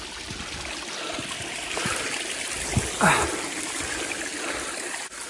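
Small hillside stream trickling over stones: a steady rush of running water, with a brief thump about three seconds in.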